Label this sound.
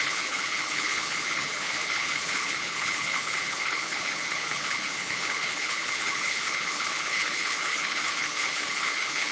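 machine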